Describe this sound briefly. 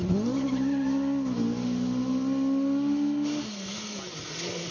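Briefly, a steady engine drone heard from inside the Toyota AE86 Corolla's cabin.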